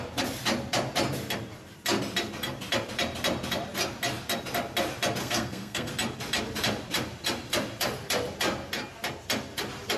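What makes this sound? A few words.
chipping hammer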